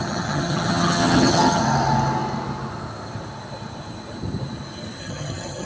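Class 755 Stadler FLIRT bi-mode multiple unit running past along the platform. It grows louder to a peak about one and a half seconds in, then fades as the last car goes by, with a steady high whine over the running noise.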